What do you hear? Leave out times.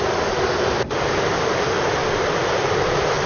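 Steady hiss of heavy rain from a thunderstorm ambience track, even throughout with no thunder.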